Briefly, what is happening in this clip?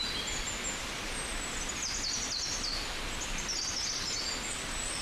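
Several wild birds singing and calling over one another: a steady stream of high chirps, trills and short gliding whistles over a soft background hiss.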